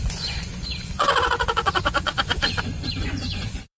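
Birds chirping, and from about a second in a fast rattling series of sharp clicks, about ten a second, that starts loud and slowly fades. It cuts off suddenly just before the end.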